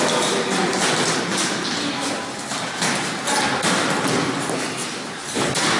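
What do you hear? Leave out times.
Boxing sparring.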